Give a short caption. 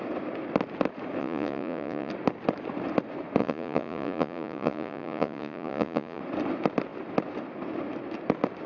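Fireworks display: aerial shells and fountains firing in rapid succession.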